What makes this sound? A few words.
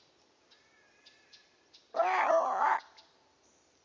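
animal call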